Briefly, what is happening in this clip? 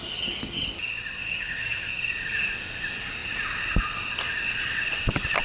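Steady outdoor insect chorus of high-pitched pulsing trills.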